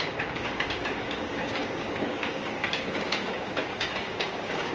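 Model railway train running on the layout's track: a steady running hum with irregular light clicks of the wheels passing over rail joints.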